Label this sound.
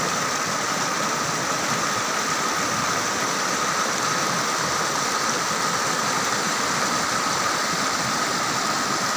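stream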